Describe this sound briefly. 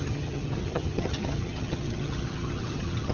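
Light rain falling on wet paving, with scattered drips and ticks over a steady low rumble.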